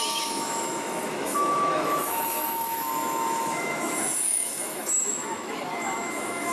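Passenger train coaches rolling past along the platform: a steady rumble of steel wheels on rail, with thin, high squealing tones from the wheels that keep coming and going.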